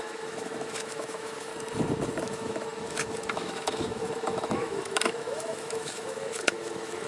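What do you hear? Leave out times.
Loud, rough scraping on the boat's wooden deck as the old coating is worked off.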